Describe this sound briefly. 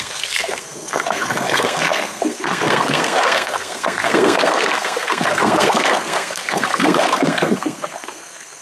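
Wooden canoe being paddled through calm water.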